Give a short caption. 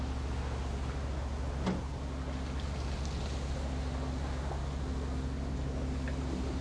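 Fire hose nozzle spraying a water stream, a steady hiss, over the constant drone of a running engine.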